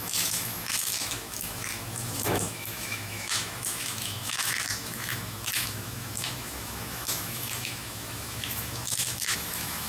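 Silicone spatula pressing and spreading oily, sticky focaccia dough across a ceramic baking dish: faint, irregular short wet clicks and smacks as the dough is worked.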